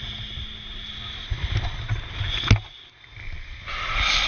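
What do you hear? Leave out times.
Firefighting hose nozzle spraying foam onto a burnt-out car with a steady hiss, over rumbling handling noise on the helmet camera.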